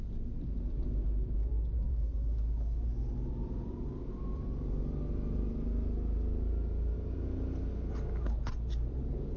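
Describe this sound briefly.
Motorcycle engine running as the bike rides along.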